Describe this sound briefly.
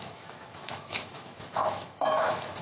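A hand mixing and kneading crumbly doughnut dough in a glass bowl: irregular soft scrapes and light taps against the glass.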